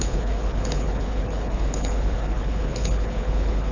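Computer mouse clicking about four times, roughly once a second, as moves are stepped through on a chess program, over a low steady electrical hum.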